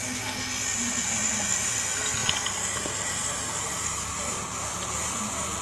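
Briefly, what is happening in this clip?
Battery-powered toy steam locomotive running on plastic track: its small electric motor whirring steadily along with the wheels on the rails.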